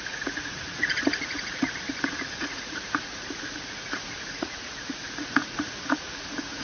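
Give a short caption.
Eastern gray squirrels feeding on scattered seed close to the microphone.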